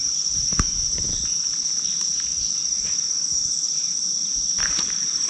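Steady high-pitched drone of an insect chorus in summer woodland. There is a single knock about half a second in, and a few footsteps on the forest floor near the end.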